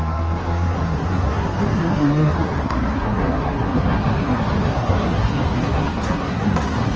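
Outdoor background noise: a steady low rumble, with a few faint short ticks about three and six and a half seconds in.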